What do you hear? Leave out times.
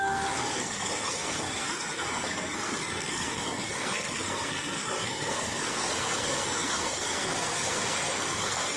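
Floodwater rushing across a submerged road: a loud, steady rush of water.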